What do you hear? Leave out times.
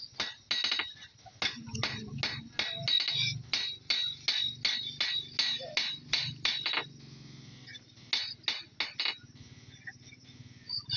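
Hand hammer striking a metal blade on a post anvil.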